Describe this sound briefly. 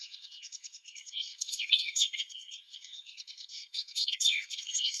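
Birdsong.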